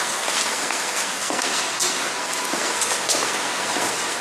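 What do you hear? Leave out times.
Footsteps of several people walking across a hard floor: faint, irregular steps over a steady background hiss.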